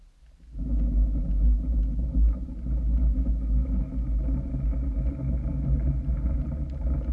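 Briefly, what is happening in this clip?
Boat engine heard underwater.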